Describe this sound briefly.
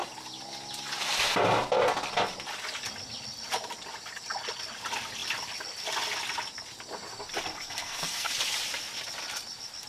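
Cleaver knocking now and then on a thick wooden chopping board while cutting chicken gizzards and onion, over a faint steady high drone of insects.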